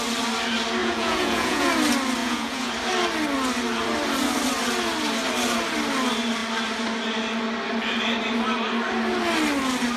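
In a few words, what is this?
race car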